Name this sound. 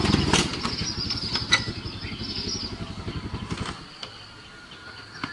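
motorcycle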